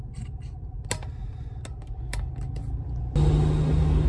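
Car cabin rumble from the engine, with a few light clicks. About three seconds in it cuts to louder driving noise with a steady low hum.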